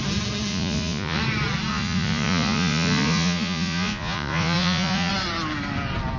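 Several small two-stroke motocross bikes racing, their engines revving. Many overlapping engine notes rise and fall over a steadier low drone.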